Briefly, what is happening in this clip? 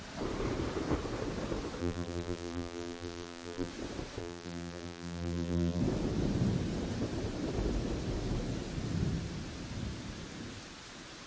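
Rolling thunder over steady rain.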